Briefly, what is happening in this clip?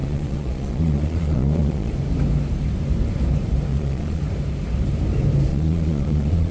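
A long rolling thunder rumble over steady rain, picked up by a phone's microphone.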